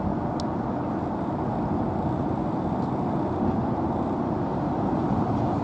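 Steady low background rumble, with one brief high tick about half a second in.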